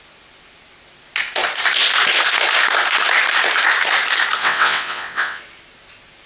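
Applause from a small audience: a burst of clapping that starts about a second in, lasts about four seconds and dies away.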